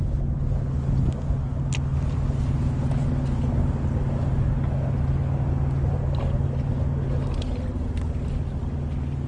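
Engine running steadily, a low even drone, with a few faint sharp clicks over it.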